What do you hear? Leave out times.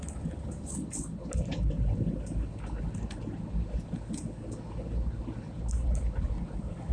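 Car engine and tyre noise heard from inside the cabin while driving: a steady low drone, with scattered short clicks and knocks.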